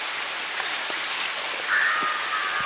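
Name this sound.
outdoor ambience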